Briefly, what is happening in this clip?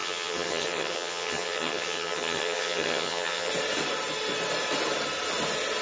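Electric hand mixer running steadily at one speed, its beaters whirring through a thin cake batter in a stainless steel bowl, with light irregular knocks as the beaters touch the bowl.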